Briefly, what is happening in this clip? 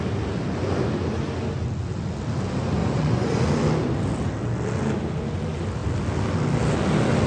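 Demolition derby cars' engines running and revving together, a dense rumble that swells and eases, echoing in an indoor arena amid crowd noise.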